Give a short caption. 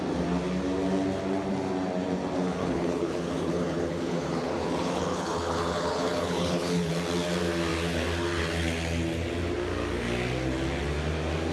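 Several speedway bikes racing, their 500 cc single-cylinder methanol engines running hard together. The pitch swells and drops again and again as the riders throttle through the bends and down the straights.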